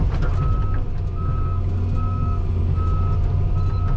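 John Deere 350G excavator's diesel engine running steadily, heard from inside the cab as the machine tracks forward, with its travel alarm beeping evenly about once every 0.8 seconds.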